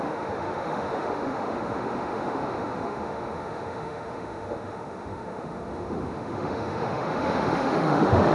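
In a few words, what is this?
ocean waves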